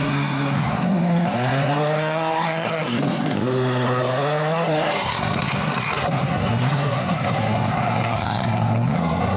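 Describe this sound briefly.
Mega truck engines at full race pace, revving hard and falling off again and again as the trucks accelerate and lift.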